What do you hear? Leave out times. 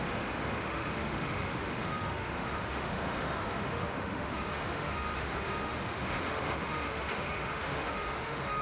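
A ground-service vehicle's reversing alarm beeping over and over in a high tone, over steady jet engine noise on the airport apron.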